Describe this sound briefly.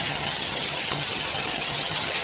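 Heavy wind-driven rain pouring down steadily, an even, dense hiss.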